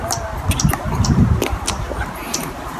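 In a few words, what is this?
clicks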